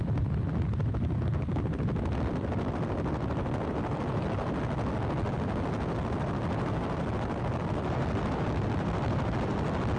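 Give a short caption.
Tour helicopter in flight.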